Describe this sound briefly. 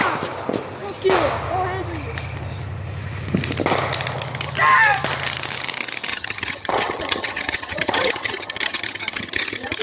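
Ground fountain firework spraying sparks.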